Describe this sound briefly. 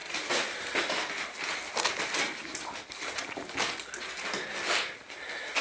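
Bernese mountain dog puppies eating together from a metal bowl: a continuous irregular patter of chewing, sniffing and clicks from muzzles and food against the bowl.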